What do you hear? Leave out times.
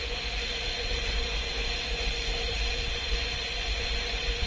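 Motorcycle cruising at a steady speed, its engine holding a constant drone, with heavy wind rumble on the microphone.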